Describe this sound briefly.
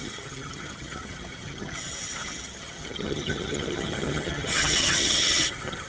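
Scuba diver breathing through a regulator underwater: a slow inhale.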